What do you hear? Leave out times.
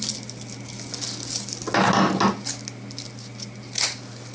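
Soft rustling and crinkling of organza ribbon and raffia strands being handled while a bow is tied.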